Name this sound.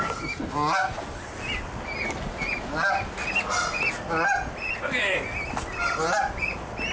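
goose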